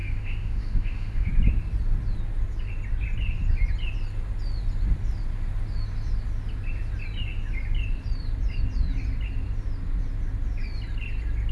梗枋漁港, Yilan County - Fish Port
Fish Port, Traffic Sound, Birdsong sound, Hot weather